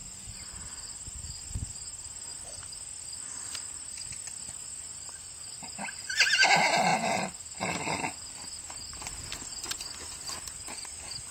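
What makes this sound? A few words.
horse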